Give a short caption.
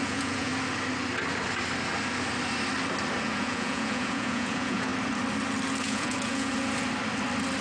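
Volvo tracked excavator's diesel engine running steadily in the distance, with several sharp cracks and snaps of wood and roots breaking as the machine works the tree.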